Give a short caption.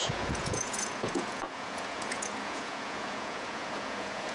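A key being dragged through the packing tape on a cardboard box, slitting it open: scraping and rustling of tape and cardboard.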